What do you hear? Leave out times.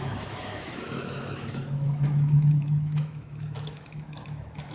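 City road traffic heard from a moving bicycle: a steady, wavering low hum of car and scooter engines.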